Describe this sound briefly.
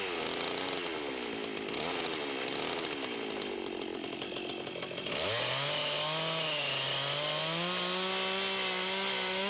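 Chainsaw cutting down into a log, making the vertical side cuts of a square notch. The engine speed wavers up and down as the chain bites into the wood.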